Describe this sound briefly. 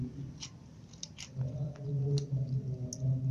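Kittens play-fighting on a cloth cushion: irregular small scratches, clicks and rustles of claws and paws on the fabric.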